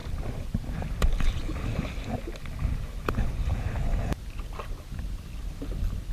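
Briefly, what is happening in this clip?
Choppy sea water lapping against the hull of a drifting Sea-Doo jet ski, with wind rumbling on the microphone.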